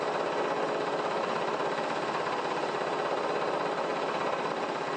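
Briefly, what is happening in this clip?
Milling machine face-milling a bar of metal stock with a homemade indexable-insert cutter, a light finishing pass to clean up the faces.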